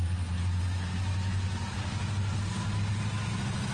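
Several diesel-electric locomotives at the head of an approaching train, their engines running with a steady deep drone.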